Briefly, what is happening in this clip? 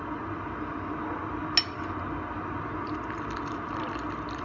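Metal ladle clinking against a ceramic soup pot while scooping chicken herbal broth and pouring it back.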